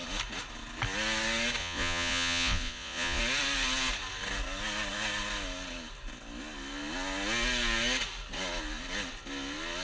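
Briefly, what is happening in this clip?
Enduro dirt bike engine revving up and down hard as the bike is ridden along a rough trail.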